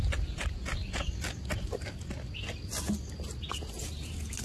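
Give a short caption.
A wooden stick jabbing and scraping into loose soil while digging out a cricket burrow.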